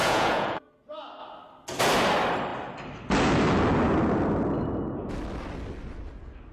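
Potato gun firing: four loud blasts, the last about three seconds in, dying away slowly over the next few seconds.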